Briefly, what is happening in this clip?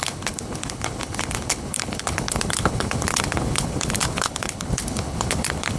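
Wood campfire crackling, with many sharp pops and snaps at irregular intervals.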